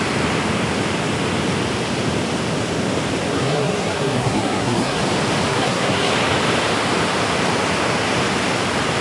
Soundscapes > Nature
Ambiance Ocean Ribeira Grande Loop Stereo 02
Ocean - Close/Medium Recording - Loop Recorded at Ribeira Grande, São Miguel. Gear: Sony PCM D100.
ribeiragrande, relaxation, foam, nature, ocean, seaside, shore, environmental, wind, coastal, ambience, sand, saomiguel, loop, marine, waves, surf, soundscape, sea, fieldrecording, stereo, portugal, natural, water, azores, beach